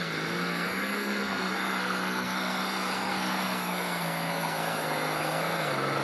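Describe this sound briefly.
Turbocharged diesel engine of a John Deere Pro Stock pulling tractor running flat out under load as it drags the weight-transfer sled, with a high steady whine over it. The engine note wavers and sinks steadily as the sled bears down harder.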